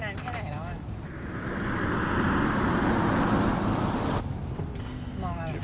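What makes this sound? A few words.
car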